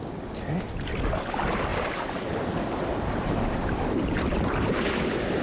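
Shallow surf washing and swirling around the feet, with wind on the microphone; the wash swells about four and a half seconds in.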